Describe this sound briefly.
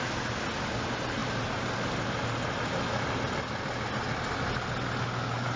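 Street traffic on a wet road: a vintage tram rolls along its rails and a vintage Ikarus bus and cars come by, tyres hissing on the wet asphalt.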